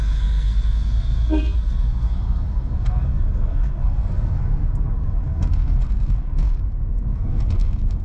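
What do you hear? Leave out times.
Steady low rumble of a car driving slowly on an unpaved dirt road, heard from inside the cabin, with frequent small clicks and rattles from the tyres on the rough surface.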